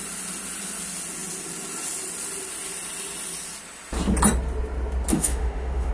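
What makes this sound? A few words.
workshop machine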